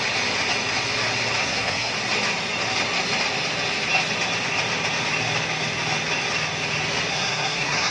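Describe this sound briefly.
Engine lathe turning a long metal shaft: the cutting tool shears steadily along the spinning bar, a constant metallic hiss over the hum of the lathe running.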